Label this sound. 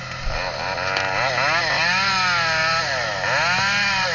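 chainsaw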